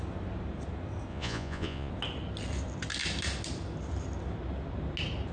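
Hand pepper mill grinding black pepper, a short burst of gritty crunching and clicking about two and a half seconds in, with a few lighter clicks and taps of containers before and after over a steady low hum.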